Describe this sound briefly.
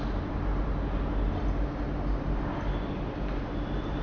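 Just-boiled water poured from an electric kettle into a plastic measuring jug.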